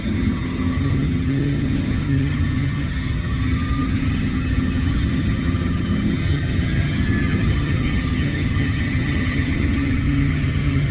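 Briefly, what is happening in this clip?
Side-by-side UTV engine running while driving a rough trail.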